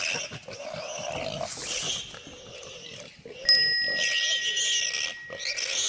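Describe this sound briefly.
Lions fighting.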